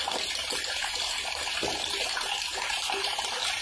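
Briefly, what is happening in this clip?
Water running steadily from a tap into a bathtub, with a few brief splashes.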